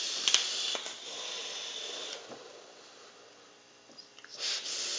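A long draw on a rebuildable vape atomizer: airflow hissing, with a few faint crackles from the coil, for about two seconds. About four and a half seconds in comes a strong, breathy exhale of vapor.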